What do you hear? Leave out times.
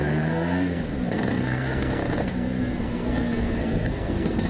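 Two-stroke Vespa scooter engine heard from the rider's seat while under way, its pitch climbing and dropping several times as it is revved up and backed off.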